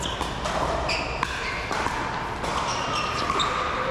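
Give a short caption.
Pickleball rally indoors: repeated sharp pops of paddles striking the plastic ball, mixed with hits from neighbouring courts. Echoing hall noise and a murmur of voices sit underneath.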